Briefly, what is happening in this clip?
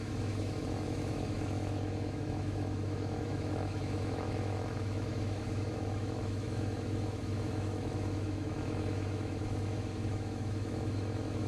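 Piston aircraft engine running steadily at low power, a loud even drone.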